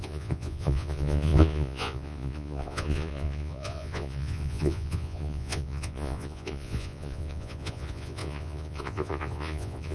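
Five-week-old German Shepherd–Husky mix puppies playing on a wooden deck: scattered clicks and taps of paws and claws on the boards and of toys being mouthed and dragged, with a few short low calls.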